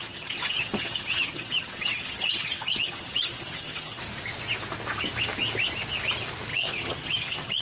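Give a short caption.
A flock of ducklings peeping: many short, high peeps in quick, irregular succession.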